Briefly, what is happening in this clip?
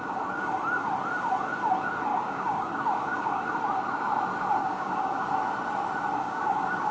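Siren of a 2007 Spartan Gladiator fire engine responding code 3 with lights and siren. It sounds a slow wail, falling, rising and falling again.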